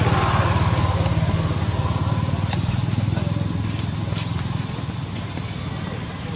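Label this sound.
insect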